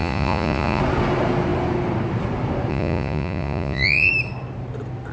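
A baby monkey gives one short, whistle-like call about three and a half seconds in, rising and then falling in pitch, the loudest sound here. Under it runs a steady low background hum.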